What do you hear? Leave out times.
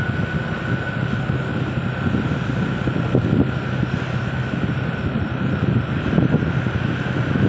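A car driving slowly, heard from inside the cabin: a steady low engine hum under tyre and road noise, with a faint steady high whine running through it.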